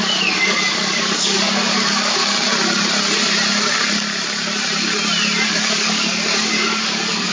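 A steady low motor-like hum under an even outdoor hiss, with a few faint falling chirps and light clicks.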